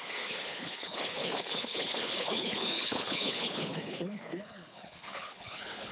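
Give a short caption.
Electric R/C monster trucks racing off the line on dirt: their motors and gears whine, rising in pitch as they accelerate, over the noise of the big tyres churning dirt.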